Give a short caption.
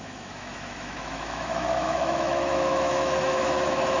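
Scania R580 V8 heavy truck engines hauling lowboy trailers.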